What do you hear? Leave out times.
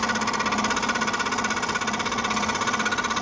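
Scroll saw running steadily, its blade moving up and down in a fast, even chatter as it cuts through a thin sheet workpiece along a marked line.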